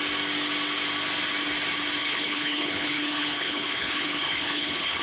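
Homemade table saw, a 7-inch blade driven by belt and pulley from a reused jet-pump electric motor, running free at full speed without cutting: a steady motor hum and blade whir with one strong fixed tone. Near the end it is switched off and starts to wind down.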